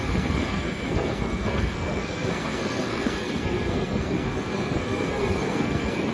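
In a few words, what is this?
freight train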